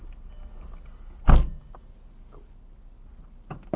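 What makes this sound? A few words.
car door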